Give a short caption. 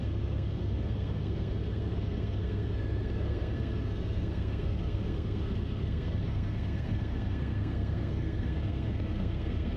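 Helicopter in flight heard from inside the cabin: a loud, steady rumble of the rotor and engine, with a thin, steady high whine over it.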